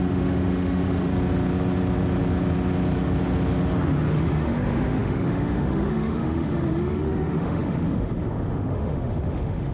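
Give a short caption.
Onboard a Stark Varg electric motocross bike at a race start.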